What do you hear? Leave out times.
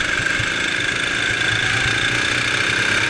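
Sodi RX7 rental kart engines racing, heard onboard: a steady engine note whose pitch climbs as the kart accelerates out of corners and drops off as it lifts, with a close pack of other karts running alongside.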